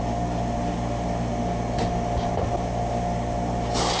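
Steady low electrical hum, with two knocks about halfway as the dot matrix printer's plastic case is handled. Near the end a loud burst of hissing compressed air from a canned air duster starts, blowing dust out of the printer.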